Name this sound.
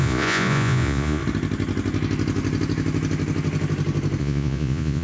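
motorcycle exhaust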